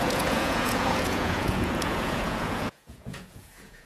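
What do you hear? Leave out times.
Steady road traffic.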